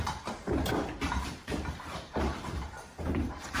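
Footsteps of a person walking across a bare, unfinished floor: an uneven run of dull thuds and scuffs.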